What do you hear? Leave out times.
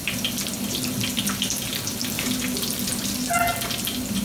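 Wet leafy greens being lifted from a steel bowl and dropped into a saucepan of hot water, with faint watery splashes and crackling over a steady low hum.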